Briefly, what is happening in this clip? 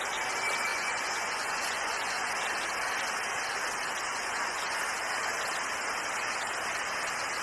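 A steady rushing hiss of background noise with no distinct events.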